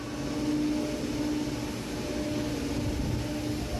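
Tire retreading shop machinery running: a steady mechanical hum with one constant mid-pitched tone over a broad rushing noise.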